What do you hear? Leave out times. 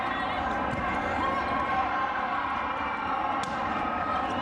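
Indoor volleyball rally: athletic shoes squeak in many short chirps on the court, and a few ball hits sound. A constant crowd of voices fills the large hall.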